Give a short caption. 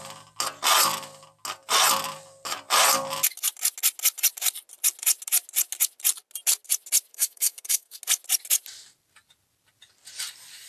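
Triangle file sharpening the teeth of a steel crosscut saw.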